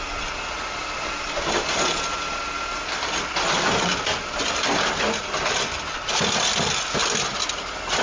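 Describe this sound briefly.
Garbage truck's hydraulic arm lifting and emptying a dumpster: a steady whine under a run of metal clangs and bangs.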